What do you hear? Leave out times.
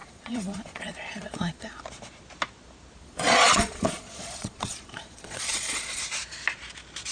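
Sliding-blade paper trimmer cutting patterned paper, a short sharp rasp of the blade running along its rail, with paper rustling and handling in between.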